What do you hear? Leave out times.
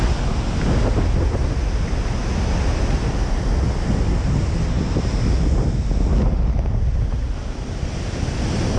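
Strong wind buffeting the microphone over the rumble of heavy surf breaking, steady throughout with a couple of brief lulls.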